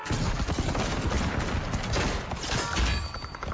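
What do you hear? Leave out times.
Musket gunfire in a film soundtrack.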